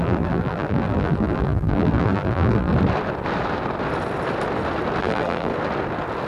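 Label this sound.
wind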